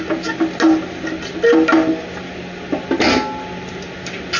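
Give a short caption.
Instant Pot's stainless steel lid being handled and washed in a stainless steel sink: scattered clinks and knocks of metal and plastic against the sink.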